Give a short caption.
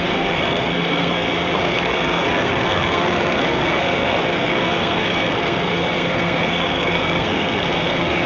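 Small radio-controlled model plane in flight, heard from a camera on its wing: its motor and propeller make a steady whine under a heavy rush of wind over the microphone.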